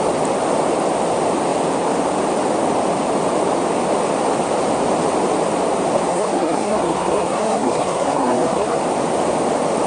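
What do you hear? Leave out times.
River water rushing steadily over rocks and shallow rapids.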